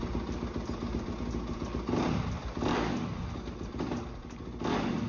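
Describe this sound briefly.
Yamaha YZ250FX's 250 cc four-stroke single-cylinder engine idling just after starting.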